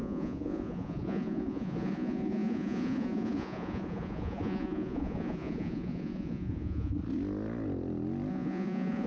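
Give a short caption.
Yamaha YZ250F four-stroke single-cylinder motocross bike ridden hard, heard from the rider's helmet camera.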